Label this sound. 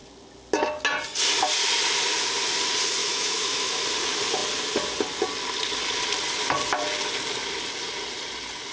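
pouring liquid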